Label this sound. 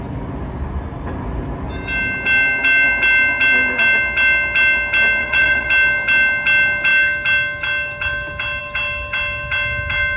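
railroad crossing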